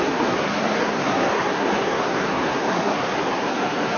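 Heavy rain falling on a fabric tent roof: a steady, dense hiss.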